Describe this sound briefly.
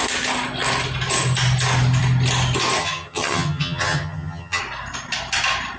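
Metal clicks, clinks and scrapes of tools and parts being handled at a motorcycle's rear axle and sprocket, with bouts of a fast low rattle.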